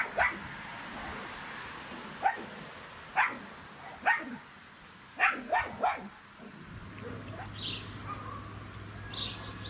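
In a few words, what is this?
dog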